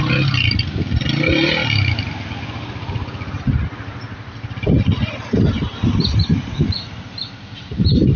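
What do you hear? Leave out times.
Small motorcycle's engine running as it pulls away.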